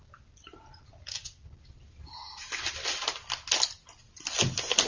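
Food packaging rustling and crinkling as it is handled, in short bursts that grow denser about halfway in.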